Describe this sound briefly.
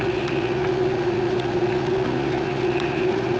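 Aqua Medic peristaltic dosing pump running: a steady motor whine and hum.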